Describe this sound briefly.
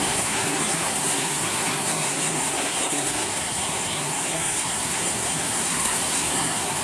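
GAM tracked rice combine harvester running steadily under load as it cuts the crop: engine and harvesting machinery running together at an even pitch.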